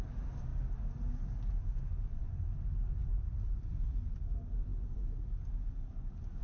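Low, steady rumble of a car heard from inside the cabin while it drives: engine and road noise as it pulls forward in slow city traffic.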